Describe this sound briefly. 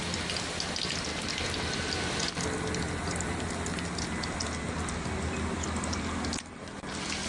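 Fish pieces deep-frying in hot oil in a kadai: a dense, steady sizzle full of small crackling pops. A low steady hum joins under it past the two-thirds mark.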